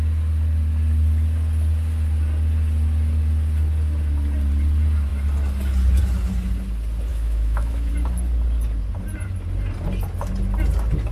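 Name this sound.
vehicle engine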